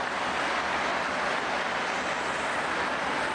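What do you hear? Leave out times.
Steady wash of noise from a helicopter running on the ground, its turbine and rotor mixed with a large stadium crowd applauding and cheering.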